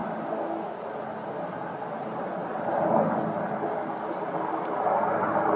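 A steady, distant engine hum, swelling a little about halfway through and again near the end, with a few faint high bird chirps.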